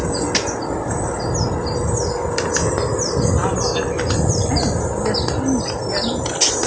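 Small birds chirping: short high calls that fall in pitch, repeated about twice a second, over a steady low rumble.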